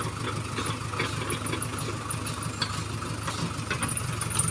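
Backhoe loader's diesel engine idling, a steady low hum, with a few faint clicks over it.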